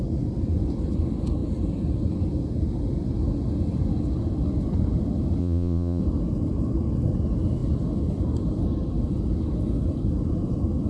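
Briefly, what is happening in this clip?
Cabin noise of a Ryanair Boeing 737 airliner in its climb after takeoff: the jet engines and rushing air make a steady, deep noise that does not change.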